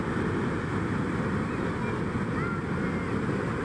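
Sol Duc Falls, a waterfall pouring into a narrow rock gorge close by, making a loud, steady rush of water. A few faint, short, high whistles sound over it around the middle.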